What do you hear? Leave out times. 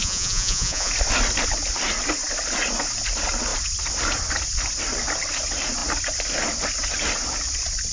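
Water from an outdoor shower splashing and trickling, with a steady high-pitched insect buzz throughout.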